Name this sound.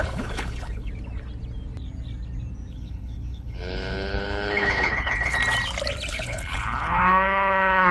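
cow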